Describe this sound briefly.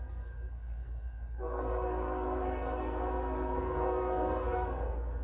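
Approaching train's multi-chime air horn sounding in blasts.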